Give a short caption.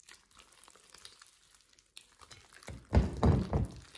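Thick slime being kneaded and stretched by hand.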